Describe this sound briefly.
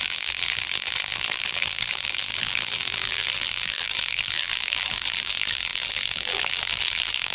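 Hot oil sizzling and crackling around a whole masala-coated red pomfret shallow-frying in a wide flat pan, with oil ladled over the fish.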